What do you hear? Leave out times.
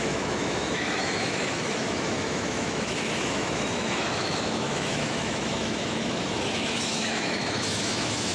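Steady industrial machinery din in an aluminium ingot plant.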